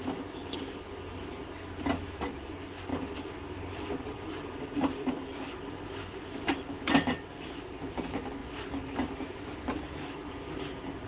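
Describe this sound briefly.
Wooden spatula scraping and knocking against an aluminium kadai as dry semolina is stirred and roasted, with irregular clicks and scrapes, a few sharper knocks, over a steady low hum.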